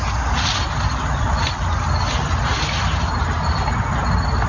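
Sweet potato vines and leaves rustling as they are pulled and cut loose from a trellis, with a few brief snaps, over a steady low rumble.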